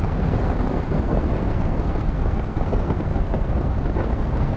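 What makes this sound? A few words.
motorcycle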